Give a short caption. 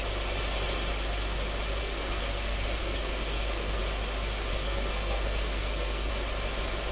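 Steady background hiss over a constant low hum, with no distinct events.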